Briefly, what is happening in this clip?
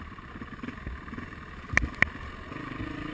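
Dirt bike engine on a trail ride, revving up and easing off again and again with the throttle. Sharp knocks and clatter come through as the bike goes over the rough ground.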